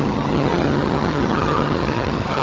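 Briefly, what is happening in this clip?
Wind buffeting the microphone over the steady wash of surf on a beach.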